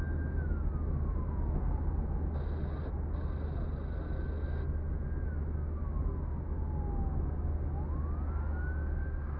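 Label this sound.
siren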